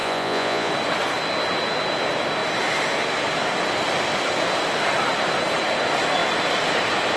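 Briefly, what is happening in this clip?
Steady din of a busy exhibition hall, a constant even rush of machinery and air noise with a thin high whine throughout.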